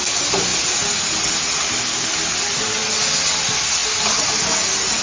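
Bacon slices sizzling in a hot frying pan, a steady hiss, with a light click or two of metal tongs against the pan about half a second in.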